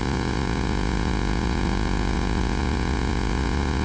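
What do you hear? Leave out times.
Steady electrical hum with a stack of buzzing overtones and faint hiss, and nothing else heard.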